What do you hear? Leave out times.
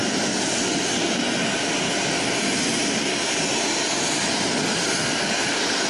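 Boeing 737 Classic's twin CFM56 turbofan engines running at low taxi power: a steady jet rush and rumble with a faint high whine on top.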